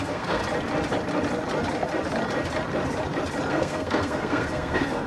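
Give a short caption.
Fowell steam traction engine running under its own steam and moving off slowly: a steady, busy mechanical clatter that keeps an even level throughout.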